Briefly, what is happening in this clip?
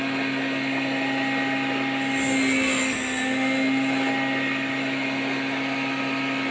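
Homemade spindle cutting machine running steadily with its spinning cutter disc, a constant motor hum and whine.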